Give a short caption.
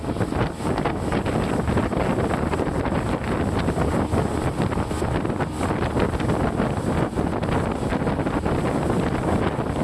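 SJX 2470 jet boat underway, heard from inside its enclosed wheelhouse: a loud, steady rush of engine, water and hull noise.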